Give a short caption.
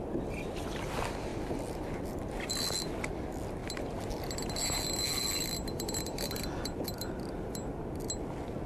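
Spinning rod and reel being worked.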